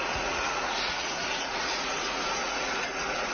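Metal-spinning lathe running steadily while a hand-held spinning tool is pressed against the rotating stainless-steel blank, forming a milk pan; an even, unbroken machine noise with a hiss of metal rubbing on metal.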